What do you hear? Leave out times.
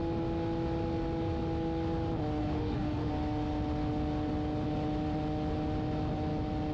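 MV Agusta Brutale 800 RC's three-cylinder engine running through an SC Project titanium exhaust while riding at highway speed, with wind and road noise underneath.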